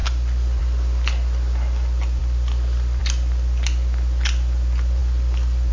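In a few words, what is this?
phone tapping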